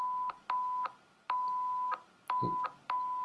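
Test-tone beeps from an audio-sync test video playing back: six short beeps at one steady pitch, most about half a second long and the fourth somewhat longer, each starting and stopping with a click.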